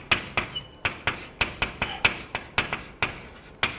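Writing on a board: a run of sharp taps and light scrapes, about three a second, with a brief faint squeak about a second in.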